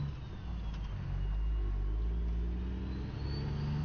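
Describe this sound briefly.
Cummins ISX diesel of a 2008 Kenworth W900L pulling through the gears, heard from inside the cab.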